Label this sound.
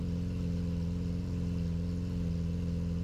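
car engine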